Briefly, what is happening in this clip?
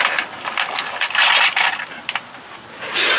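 Plastic squeeze pouch of automatic transmission fluid crinkling and clicking in the hand as it is squeezed into a transfer case fill hole, with a few short noisy rushes as the fluid is forced in.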